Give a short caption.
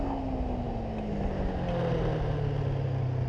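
Honda CB500's parallel-twin engine running at low speed while the motorcycle is ridden.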